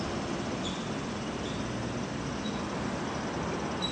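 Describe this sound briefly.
Hiroshima Electric Railway 1900-series streetcar pulling away from a stop.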